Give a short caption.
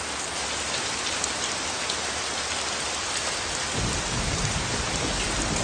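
Steady rain falling, an even hiss throughout.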